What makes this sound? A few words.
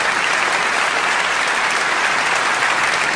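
audience applause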